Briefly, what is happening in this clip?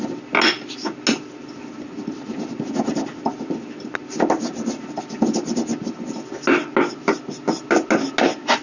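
Wooden rolling pin rolling out dough on a floured silicone mat: a soft rubbing with scattered knocks and clicks.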